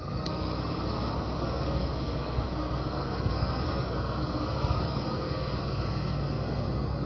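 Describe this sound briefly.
Distant tractor engine running steadily.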